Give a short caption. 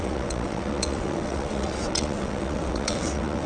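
Eating at a table: wooden chopsticks clicking against a rice bowl about a dozen times, at uneven intervals, over a steady low room hum.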